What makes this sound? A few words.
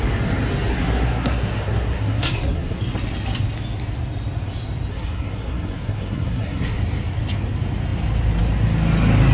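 traffic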